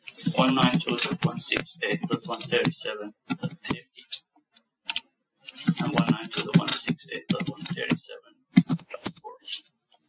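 Typing on a computer keyboard in two quick runs of keystrokes a few seconds apart, with a few single key or mouse clicks near the end.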